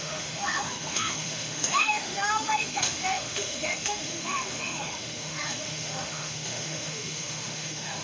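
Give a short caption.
Meat, seafood and vegetables sizzling on a hibachi steel flat-top griddle, a steady hiss, under bursts of diners' chatter, which are the loudest sounds.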